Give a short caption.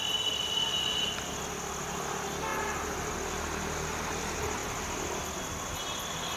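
Crickets trilling steadily.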